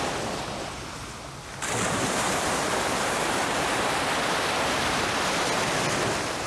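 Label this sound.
sea waves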